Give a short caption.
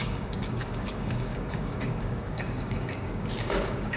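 Chewing a big bite of a Big Mac burger.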